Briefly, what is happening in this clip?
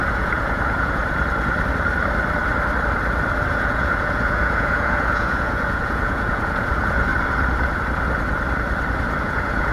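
Honda NC750X motorcycle under way: its parallel-twin engine runs steadily with tyre rumble over cobblestones.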